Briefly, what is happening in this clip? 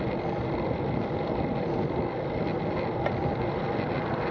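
Steady wind and road noise on a bicycle-mounted camera's microphone while riding, with three oncoming cars swishing past.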